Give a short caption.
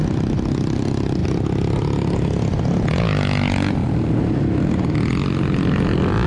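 A Yamaha WR155R trail bike's single-cylinder four-stroke engine running under load, heard from on board.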